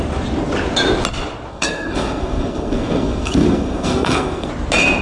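Metal baseball bats pinging on pitched balls, several sharp pings each with a brief high ring at a different pitch. A dull thump comes about three seconds in, and another about a second later.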